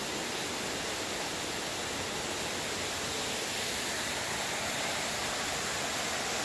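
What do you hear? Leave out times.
Small waterfall pouring steadily over rocks into a shallow creek: a constant, even rush of water.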